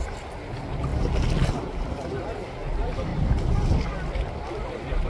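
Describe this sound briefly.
Wind buffeting the microphone over choppy sea.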